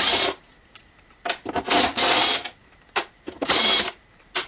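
Cordless drill/driver run in several short bursts, each under a second, spinning screws in a car door's sheet-metal inner panel.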